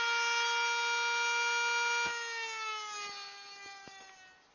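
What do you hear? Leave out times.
Dremel rotary tool with a cutoff disc running at a steady high-pitched whine while grinding through the radio's sheet-metal back panel.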